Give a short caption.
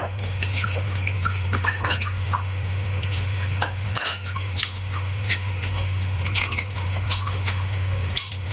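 Close-up eating sounds of a person chewing and sucking bone marrow from stewed marrow bones: many irregular wet clicks and smacks, with small knocks of bone and spoon against the dishes, over a steady low hum.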